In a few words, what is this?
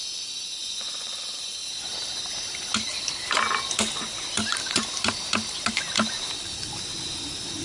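knife chopping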